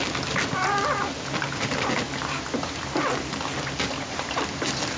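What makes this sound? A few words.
puppy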